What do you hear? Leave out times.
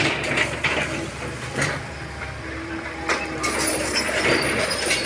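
Hitachi crawler excavator's diesel engine running steadily under work, with repeated clanks, knocks and cracks as it shoves felled tree branches.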